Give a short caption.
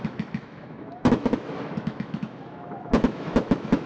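Aerial fireworks display.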